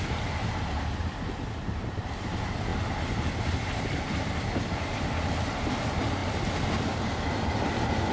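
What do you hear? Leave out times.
A lash-up of ALCo diesel locomotives rolling past at close range: diesel engines running with a steady low drone over the sound of wheels on the rails.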